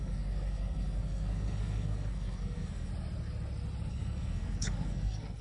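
Dump truck's diesel engine running as the truck reverses along a dirt track, a loud low rumble that eases about five seconds in. A short sharp click about four and a half seconds in.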